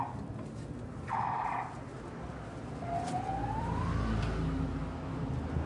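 Street traffic: two short buzzy vehicle horn honks, then a vehicle going past with a rising whine over a low rumble.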